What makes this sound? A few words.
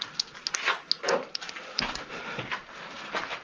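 footsteps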